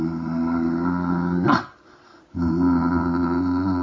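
A man imitating a dog: a long, steady growl that ends in a sharp rising yelp, then after a short pause a second growl.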